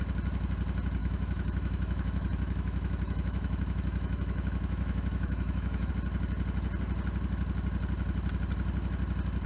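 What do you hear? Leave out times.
Gasoline engine of a homebuilt bandsaw sawmill running steadily at a constant speed as the saw head travels along the log.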